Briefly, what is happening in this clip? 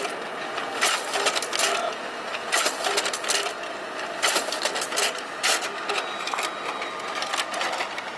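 Canon imageRUNNER ADVANCE colour copier running a stapling job.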